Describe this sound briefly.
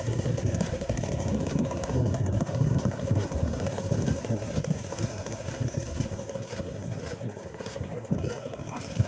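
Wind buffeting the microphone of a camera riding on a moving bicycle, with tyre and road rumble, as a steady loud rush.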